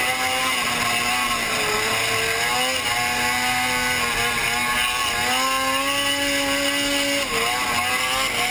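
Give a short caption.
Ski-Doo snowmobile engine running hard as the sled skims across water in tight circles.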